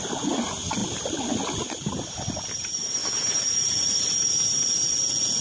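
Paddle strokes and water splashing against a wooden canoe, irregular and uneven. About two and a half seconds in, a steady high-pitched insect drone takes over and grows louder.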